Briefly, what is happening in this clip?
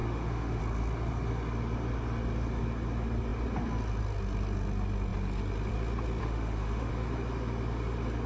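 Caterpillar hydraulic excavator's diesel engine running steadily as the machine digs its bucket into soil and brush, a continuous low engine drone.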